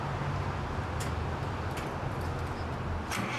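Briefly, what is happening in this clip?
Peterbilt semi truck's Caterpillar diesel engine started by a Viper 5902 remote starter.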